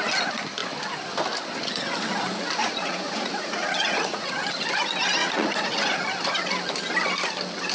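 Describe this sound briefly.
Ceramic plates and steel serving spoons clinking and clattering as food is ladled out and plates are stacked. Scattered sharp clicks sound over a steady busy background.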